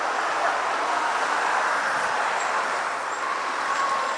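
Steady street traffic noise: an even hiss of cars on the road.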